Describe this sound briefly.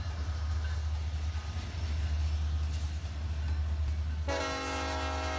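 Union Pacific EMD diesel locomotives passing close by, their engines a steady heavy low rumble.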